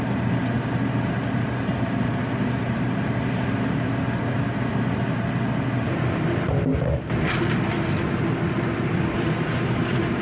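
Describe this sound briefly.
Steady low machine hum from a kitchen appliance.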